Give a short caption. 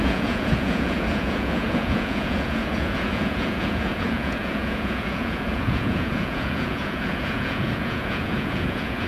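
Freight train's open gondola wagons rolling past close by, wheels running on the rails.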